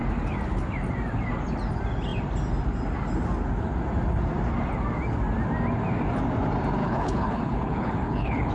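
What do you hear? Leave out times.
Outdoor ambience: small birds chirping in short, scattered calls over a steady low background hum.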